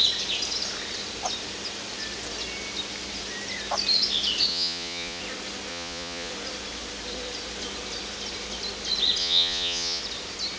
beautiful lake not so far from town. birds, frogs, wind...